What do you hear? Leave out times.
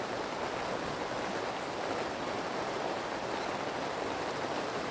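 Steady rain, an even unbroken hiss.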